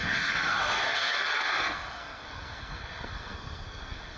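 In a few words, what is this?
rocket motor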